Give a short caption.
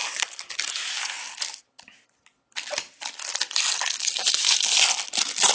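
Foil wrappers of 2019 Bowman Draft baseball card packs being torn open and crumpled in the hands.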